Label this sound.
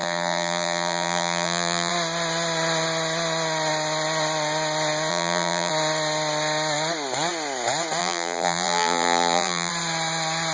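chainsaw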